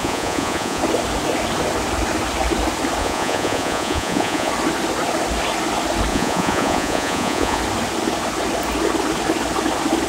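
Steady rushing background noise with no distinct sounds in it.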